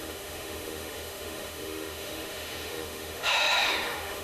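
A man breathes out heavily once, about three and a half seconds in, over a steady electrical hum.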